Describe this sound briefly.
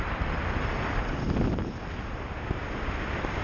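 Steady rush of wind over the microphone of a moving motorcycle, with engine and road noise underneath.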